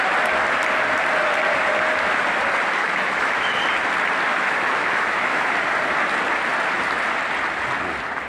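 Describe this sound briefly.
A large audience applauding steadily and loudly.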